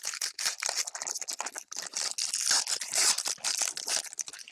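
Foil trading-card pack wrapper being torn open and crinkled by hand: a dense, continuous crackling rustle that stops abruptly near the end.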